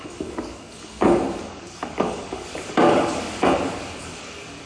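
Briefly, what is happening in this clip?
Dry blossom branches cracking and knocking as a small monkey grabs and tugs at them in their vase: seven or so sharp cracks at irregular intervals.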